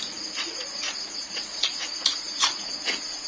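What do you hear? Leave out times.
Close-up eating sounds: rice noodles slurped and chewed, with many short clicks of a fork and spoon against a metal tray. Under it runs a steady high chirring of crickets.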